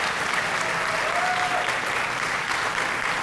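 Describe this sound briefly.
A roomful of people applauding steadily, many hands clapping at once.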